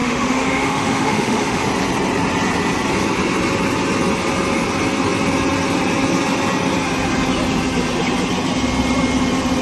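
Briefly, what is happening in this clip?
Heavy diesel engine running steadily with a low hum, as a truck-mounted crane hoists a dump truck.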